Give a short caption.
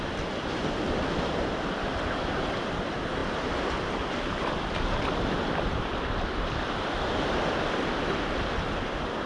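Sea waves breaking and washing on a beach, a steady surf wash that swells louder every so often. Wind buffets the microphone with gusty rumbling.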